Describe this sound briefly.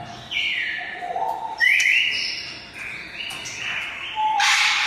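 African grey parrot whistling a string of clear notes, several sliding upward, broken now and then by short harsh squawks.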